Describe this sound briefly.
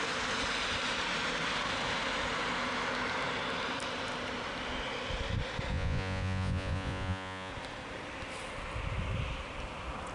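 Outdoor street noise.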